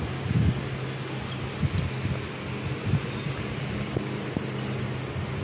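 Boiled potatoes set down on a plate with a few soft knocks, two sharper ones near the end, over a steady low hum and faint high chirps that repeat every second or so.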